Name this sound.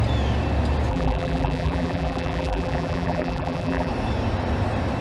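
engine rumble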